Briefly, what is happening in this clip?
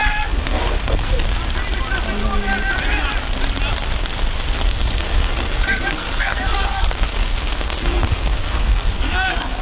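Distant shouts and calls of players across a football pitch over a steady hiss.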